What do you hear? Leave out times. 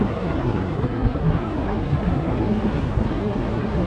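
Steady, loud rush of whitewater rapids churning around the boat.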